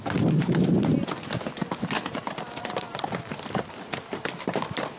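Horses' hooves clopping and clattering on loose rock in an irregular string of sharp strikes, with a low rumble in the first second.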